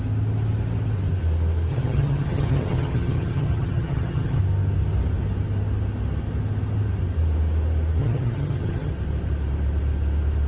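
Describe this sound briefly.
2017 IC CE school bus engine running under way, heard inside the passenger cabin as a steady low drone over road noise.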